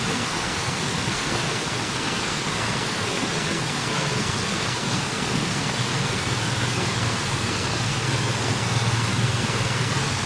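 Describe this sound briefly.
A steady hiss of background noise.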